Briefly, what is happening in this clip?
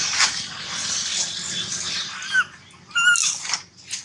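Baby macaque giving short, high squeaky cries.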